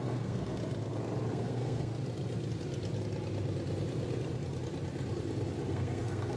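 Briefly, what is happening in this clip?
Several racing riding-lawn-mower engines running together, a dense steady engine drone whose pitch rises and falls as they rev up and back off.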